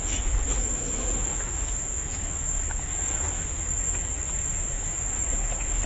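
Insects shrilling in one steady, high-pitched drone, with a faint low rumble beneath.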